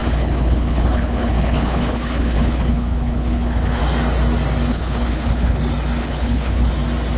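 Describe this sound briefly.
Trailer-mounted hot-water pressure washer: its engine-driven unit runs with a steady low hum under the hiss of the high-pressure spray hitting plastic trash bins.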